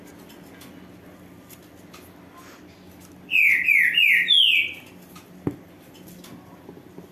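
A bird chirping four quick, loud notes, each falling in pitch, about three seconds in, over faint rustling of ribbon being gathered on a needle and thread. A single sharp tap follows about two seconds later.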